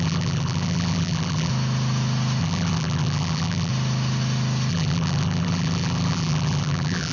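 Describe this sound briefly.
Air compressor running with a steady low hum while supplying an air line for flushing an air-conditioner condenser.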